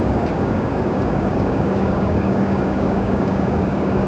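Steady mechanical rumble of an underground Shinkansen platform, with a low steady hum held throughout and a few faint clicks.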